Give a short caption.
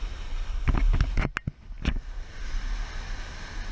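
Wind buffeting the microphone over water rushing along a moving boat's bow, with a faint steady whine underneath.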